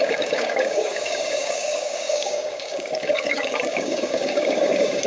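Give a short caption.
Muffled underwater sound through a camera housing.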